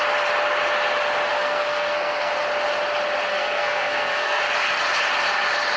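Jet airliner engines running steadily: a constant loud hiss with a steady whining tone through it.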